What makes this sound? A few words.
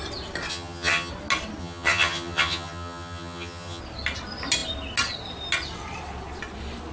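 cutlery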